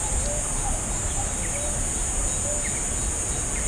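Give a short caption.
Steady high-pitched insect buzz.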